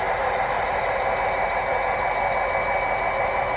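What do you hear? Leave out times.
Model SDIV diesel locomotive's engine sound playing steadily from its onboard speaker as it pulls away, thin and with little bass.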